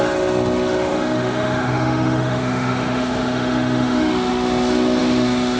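Engine of a small outrigger fishing boat running steadily at cruising speed, over a steady hiss of water rushing past the hull.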